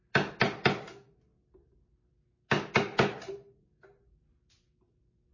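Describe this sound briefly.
Wooden mallet striking a wood-handled chisel, chopping out a stopped rabbet in a pine board.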